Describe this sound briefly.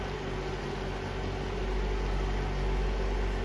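Steady hum of an induction cooktop running.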